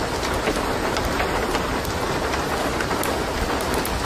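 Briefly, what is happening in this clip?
Steady rainfall: an even hiss of rain with many small drops ticking through it.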